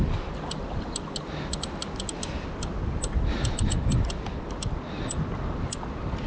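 Spinning reel clicking in sharp, irregular ticks, some in quick runs, while a big crevalle jack pulls against the bent rod. A low wind rumble sits on the microphone underneath.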